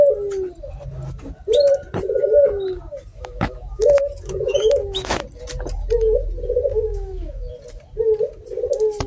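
A dove cooing over and over, low bubbling phrases one after another every second or two. A few brief high chirps and sharp clicks are mixed in.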